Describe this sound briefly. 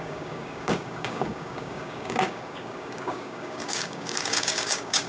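Plastic 3x3 speed cube being turned fast by hand, its layers clicking and clattering in quick runs. Two short pauses, each broken by a few single louder knocks.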